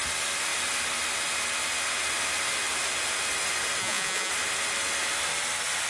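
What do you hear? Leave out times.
Corded rotary hammer drilling into a concrete block with a half-inch SDS Plus bit.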